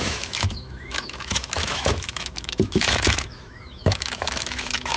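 Clear plastic packaging bags crinkling and rustling as they are handled, in several bursts with short pauses, with a couple of sharp clicks.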